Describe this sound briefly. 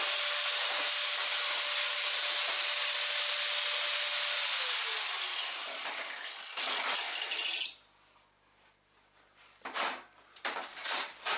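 Electric angle grinder cutting the sheet metal of a computer case, running steadily with its pitch dipping a little under load.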